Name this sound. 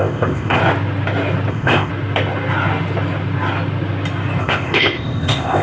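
spoon and pan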